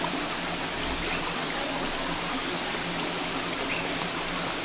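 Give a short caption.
Shallow rocky stream flowing steadily, water rushing and trickling over stones.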